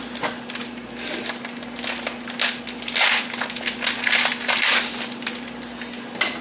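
Irregular crackling and clicking, with a couple of sharper snaps near the middle, over a faint steady hum.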